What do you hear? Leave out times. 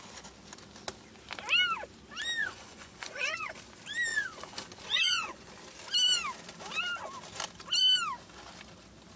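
Newborn kitten mewing.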